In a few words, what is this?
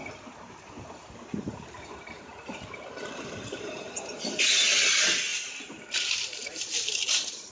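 tram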